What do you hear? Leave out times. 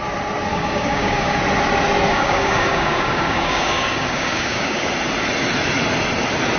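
A freight train of truck semitrailers on pocket wagons, hauled by two Siemens electric locomotives (189-class E189-023 and X4E-653), approaches and passes.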